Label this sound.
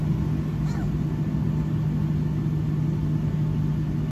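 jet engine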